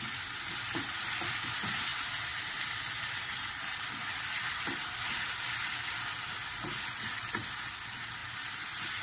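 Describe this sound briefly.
Tomato sauce of onion, garlic and grated tomato cooking in a frying pan with a steady hiss, while a wooden spoon stirs it.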